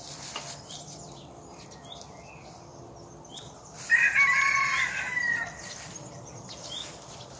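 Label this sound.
rooster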